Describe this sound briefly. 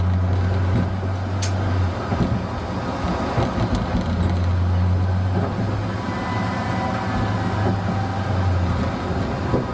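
Cab sound of a ČD class 854 diesel railcar on the move, its diesel engine giving a low drone that swells and fades several times, with wheels clicking over the station pointwork.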